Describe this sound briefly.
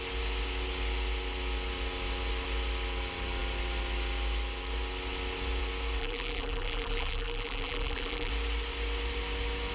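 Rans S-14 light aircraft's engine running steadily in flight, with wind rumbling on the outside-mounted microphone.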